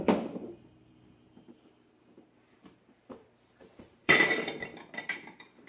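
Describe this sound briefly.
Glass jars and their metal lids knocking, rolling and clinking on a hardwood floor as a baby handles them.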